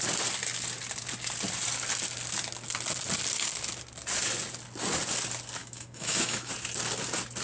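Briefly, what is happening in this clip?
Clear cellophane basket wrap crinkling and rustling as wrapped gift baskets are handled and moved.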